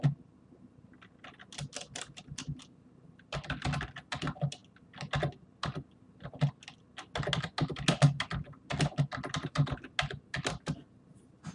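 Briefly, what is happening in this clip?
Typing on a computer keyboard.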